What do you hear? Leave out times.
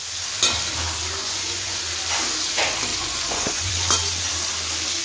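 Boiled gooseberry (amla) pieces sizzling in hot sesame oil as the water left from boiling cooks off. A perforated metal spatula stirs and tosses them, clicking against the pan a few times.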